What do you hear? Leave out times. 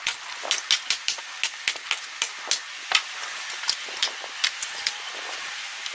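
Birch firewood being split by hand and the split pieces landing on the pile.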